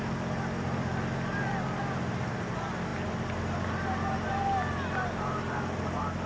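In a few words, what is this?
crowd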